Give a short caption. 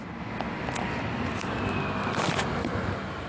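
Road traffic noise.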